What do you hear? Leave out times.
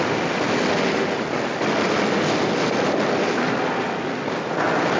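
Steady rushing hiss of church room noise, swelling and dipping, with soft rustling and shuffling as people move about.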